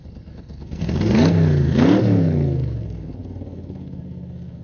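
Car engine revved twice in quick succession, its pitch climbing and dropping back each time, then settling to a steady lower run.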